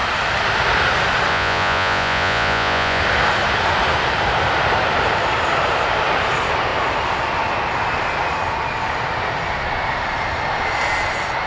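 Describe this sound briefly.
Four turbofan engines of a Boeing C-17 Globemaster III running at power on the ground as the aircraft backs up under reverse thrust.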